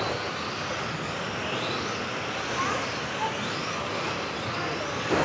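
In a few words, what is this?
RC car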